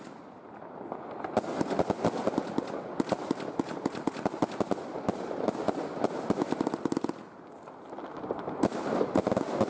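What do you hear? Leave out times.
Fireworks going off in quick succession: a dense, continuous crackle of many small bangs and pops.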